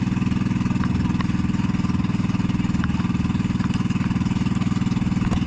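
Motorized fishing boat's engine running steadily at constant speed, with a fast, even pulse.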